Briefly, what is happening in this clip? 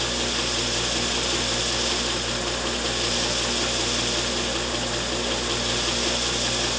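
Belt sander of a swinging-arm fingerboard radius jig running, its abrasive belt sanding a 12-inch radius into a wooden guitar fingerboard, with a dust collector running.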